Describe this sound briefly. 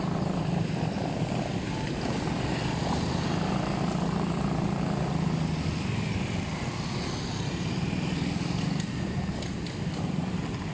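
Motor vehicle engine running steadily, with a continuous low hum and road noise.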